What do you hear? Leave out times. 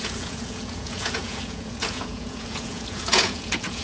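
Spatula stirring and scraping boiled chana dal as it fries in a non-stick wok, with a soft sizzle and a few short louder scrapes.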